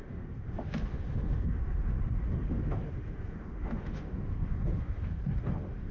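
Wind buffeting the microphone on an open boat at sea: a steady low rumbling noise, with a few faint clicks scattered through it.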